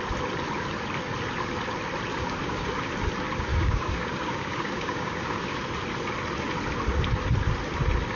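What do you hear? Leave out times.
Shallow creek trickling steadily over rocks.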